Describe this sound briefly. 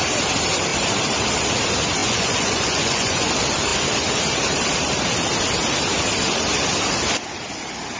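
Flood-swollen river water rushing and churning over a dam overflow.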